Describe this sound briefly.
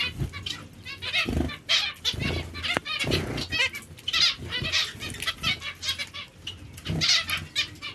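Zebra finches bathing and drinking at a metal water bowl: irregular small splashes and quick wing fluttering, with the birds' chirping calls running through.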